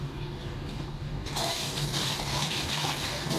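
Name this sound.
pouring water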